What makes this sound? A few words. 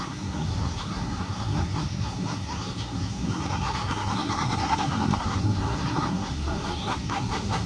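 pencil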